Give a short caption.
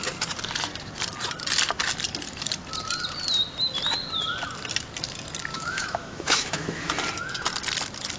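Aluminium foil crinkling in quick bursts as it is pressed and crimped around the rims of glass tumblers. A bird repeats a short rising call many times in the background.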